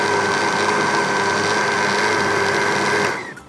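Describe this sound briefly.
Countertop electric blender running steadily as it blends juice.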